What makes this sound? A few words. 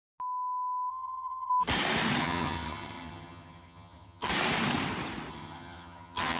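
shotgun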